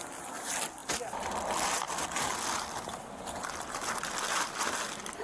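Bodycam microphone audio of bundled packages and a suitcase being handled: rustling with a few short knocks, over a steady outdoor hiss from roadside traffic and wind.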